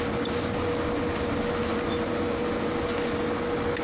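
Steady hum over a faint hiss, with a single sharp click about four seconds in as a button on a Klein Tools MM500 multimeter is pressed.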